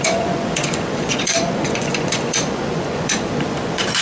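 Steel latch needles clicking lightly as they are lifted out of a circular sock machine's cylinder slots: about seven small metallic ticks, scattered irregularly.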